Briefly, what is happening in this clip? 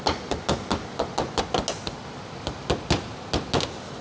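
A hand knocking and pressing on the side of a Toyota Corolla's plastic front bumper cover to snap it onto its side clips.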